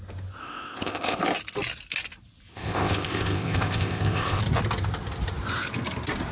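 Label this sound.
handling noise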